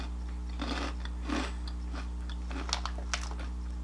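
A person chewing barbecue-flavoured Japanese Cheetos with the mouth closed: a run of soft munches, the snack being softer than American Cheetos. Two sharp clicks come about three seconds in, over a steady low hum.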